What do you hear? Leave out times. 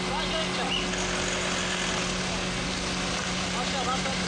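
Street traffic on a wet road: vehicles passing and a van pulling up, over a vehicle engine idling steadily with a constant low hum.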